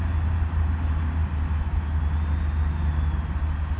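Electric motors and propellers of a small FPV model aircraft whining in flight, the high whine drifting up and then back down in pitch in the middle, over a steady low rumble of wind and vibration.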